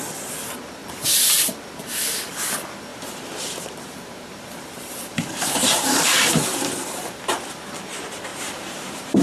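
Cardboard packaging of a large vinyl box set being handled: a few rustling, sliding scrapes, the biggest about six seconds in, then a single sharp knock near the end.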